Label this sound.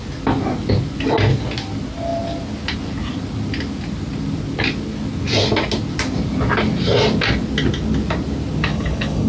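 printer drum unit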